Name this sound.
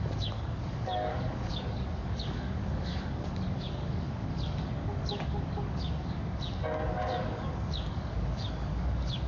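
bird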